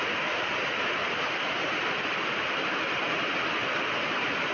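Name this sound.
rain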